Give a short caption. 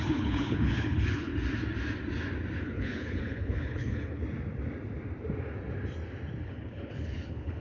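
Freight train's tank cars and autorack cars rolling past close by: a steady rumble of steel wheels on the rails.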